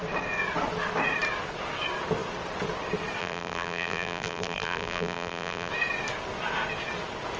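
A cat meowing repeatedly in short, high, slightly falling calls, about one a second. A few light clicks from the planer's parts being handled come about halfway through.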